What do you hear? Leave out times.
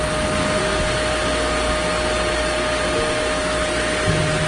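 Pet grooming dryer blowing air through its hose onto a wet cat's fur: a constant rushing blast with a steady whine in it.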